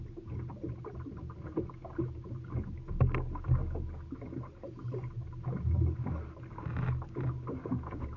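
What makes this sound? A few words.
wind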